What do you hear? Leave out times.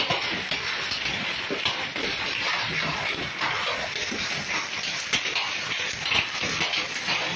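Heavy rain and hail falling hard: a dense, steady hiss thick with the sharp ticks of hailstones striking the ground and vehicles.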